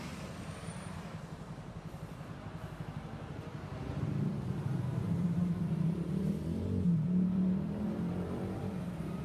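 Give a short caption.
Road traffic on a nearby street, a steady engine rumble that builds up.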